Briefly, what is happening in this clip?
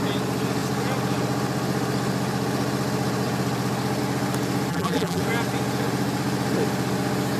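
Exmark Lazer Z zero-turn mower engine running at a steady, even speed as the mower is driven along a paved road.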